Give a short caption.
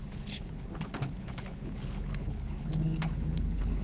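Off-road 4x4's engine running with a low, steady drone as the vehicle drives a rutted mud track, with frequent rattles and jangles of loose parts.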